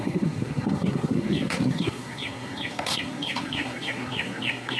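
A songbird singing a fast series of repeated downslurred whistled notes, about four a second, starting about two seconds in. Before that, low rumbling noise on the microphone, with a few sharp clicks.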